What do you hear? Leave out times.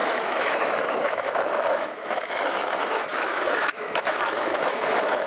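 Skateboard wheels rolling over rough asphalt in a continuous gritty rumble, broken by repeated sharp clacks of the board popping and landing.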